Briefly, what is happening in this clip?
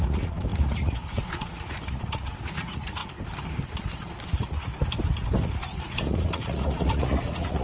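Automatic squid jigging machine running, its jigs and line clattering over the rollers and drum in rapid, irregular clicks as squid are hauled aboard, over a steady low engine rumble.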